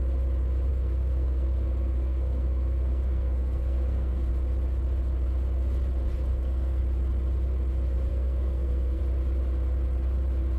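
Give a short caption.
Inside an Alexander Dennis E400 Hybrid MMC diesel-hybrid double-decker bus at speed: a loud low rumble with faint steady whine tones over it, the sound of the axles slightly audible at faster speeds.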